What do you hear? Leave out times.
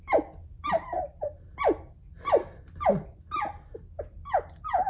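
A two-week-old Goldendoodle puppy barking in a run of short yips.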